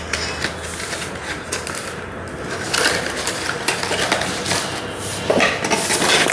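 Cardstock flaps of a paper explosion box card rustling and tapping as they are folded shut by hand. Faint at first, then scattered crisp paper clicks from about three seconds in.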